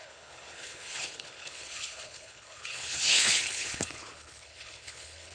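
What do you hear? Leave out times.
Dry grass and straw rustling as a boa constrictor is let go into it and crawls off.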